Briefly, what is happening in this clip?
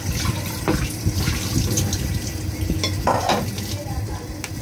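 Water running from a kitchen tap into a sink, steady throughout, with scattered light knocks and clinks.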